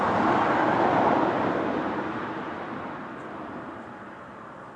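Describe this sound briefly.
A car driving past on a road, its engine and tyre noise swelling as it approaches.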